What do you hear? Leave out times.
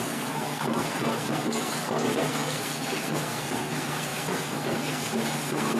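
Kitchen background noise: a steady hiss with a few light, irregular knocks and clatter of a knife and utensils on a plastic cutting board.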